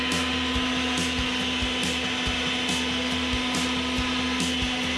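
Worx WG520 12-amp corded electric turbine leaf blower running steadily: a constant motor hum under a rush of air.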